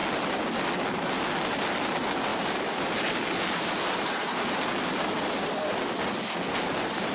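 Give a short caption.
Wind buffeting the microphone of a moving vehicle, loud and rushing, with road and engine noise under it.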